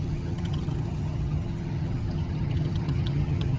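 Steady low engine rumble, with a few faint ticks over it.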